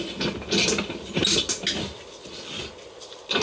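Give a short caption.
Metal swing clamps and wing nuts on a pressure pot's lid being swung into place and screwed down by hand: scattered clicks and clinks in a few short clusters.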